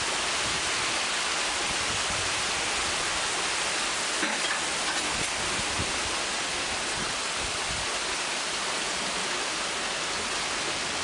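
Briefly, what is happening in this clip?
Heavy rain pouring steadily onto pavement and parked cars, an even hiss throughout.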